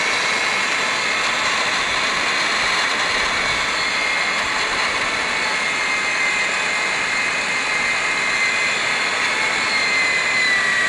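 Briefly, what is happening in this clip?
JAY JMB23 magnetic base drilling machine running under load as its drill bit cuts into a metal plate.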